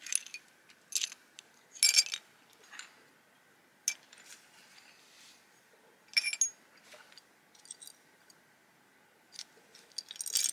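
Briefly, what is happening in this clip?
Rustling of a cloth drawstring pouch and irregular clicking and clinking of small bone and stone pieces being handled and knocked together.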